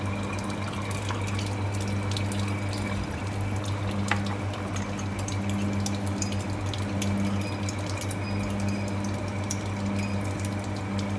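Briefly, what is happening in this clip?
Tap water running through a water aspirator into a lab sink, a steady rush with a low hum, pulling vacuum for Büchner-funnel filtration. Scattered small clicks are heard as liquid is drawn through the filter.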